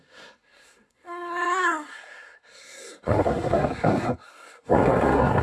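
A child's short, high, wavering vocal sound, then two loud breathy huffs about a second long each, close to the microphone.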